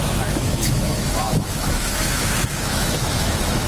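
Strong wind buffeting the microphone in a loud, steady rush with a heavy low rumble.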